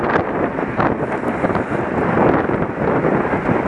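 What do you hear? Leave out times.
Wind buffeting a helmet-mounted camera's microphone at race speed, a steady rushing noise broken by frequent short clicks and knocks.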